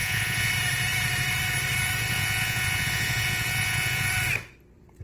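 Drill running steadily while it spins a 3M eraser wheel against a vinyl decal on a personal watercraft's fiberglass hull, scrubbing the decal off. The drill stops abruptly about a second before the end, and a brief loud noise follows at the very end.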